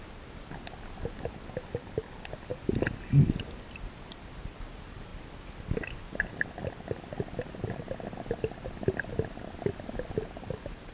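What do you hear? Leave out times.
Muffled underwater sound heard through a GoPro Hero 3+ Silver's sealed waterproof housing.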